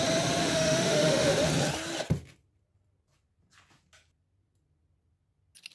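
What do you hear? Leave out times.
Cordless drill boring into a wooden board with a 16 mm spade bit.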